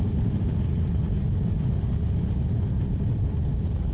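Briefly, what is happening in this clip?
Honda VF500F Interceptor's 498cc V4 engine running steadily at freeway cruising speed, mixed with a constant rush of wind and road noise.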